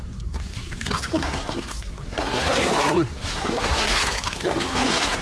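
Shallow muddy water splashing and sloshing as a person wades through it and moves a fishing net in it, picking up from about two seconds in.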